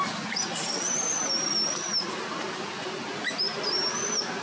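Infant long-tailed macaque giving two long, high-pitched squealing cries. The first starts about half a second in and lasts about a second and a half; the second is shorter, near the end. These are distress cries of a baby whose mother will no longer nurse it.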